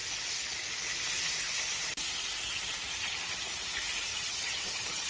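Floured fish pieces frying in hot oil in a frying pan, a steady sizzling hiss.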